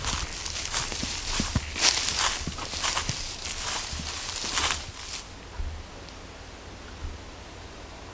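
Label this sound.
footsteps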